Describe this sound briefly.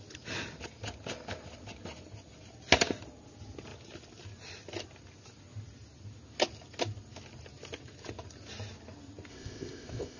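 Scattered clicks and knocks of plastic pedestal-fan parts being handled and fitted together.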